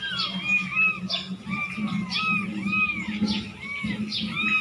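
Kittens mewing over and over: short, high, rising-and-falling mews about two a second. A steady low hum runs underneath.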